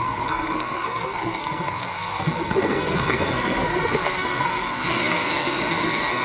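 Underwater sound picked up by a GoPro in its waterproof housing: a steady muffled hiss, with irregular bubbling in the middle stretch.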